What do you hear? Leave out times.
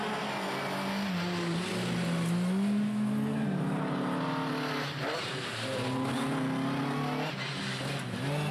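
Bilcross race cars' engines revving hard and dropping over and over as the cars slide one after another through a corner.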